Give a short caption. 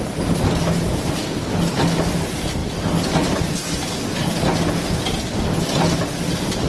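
Mechanical punch presses stamping steel door hinge fittings: a continuous, rapid clatter of press strokes and die impacts over a steady machine hum.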